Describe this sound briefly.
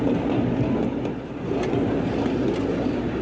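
Miniature railroad train running steadily along its track, heard from a riding passenger car: a continuous rolling rumble with scattered clicks from the wheels and cars.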